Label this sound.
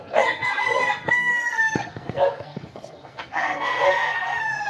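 rooster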